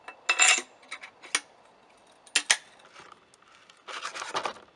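Handling noises at a shooting bench: sharp metallic clicks and clinks from a break-action 12-gauge shotgun and its caliber adapter insert. About four seconds in comes a rattling rustle as .44 Magnum cartridges are dug out of their packaging.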